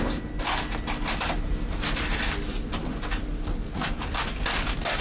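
Paper rustling and crinkling as a shopkeeper wraps a purchase at the counter, with irregular small sharp clicks from handling at the counter.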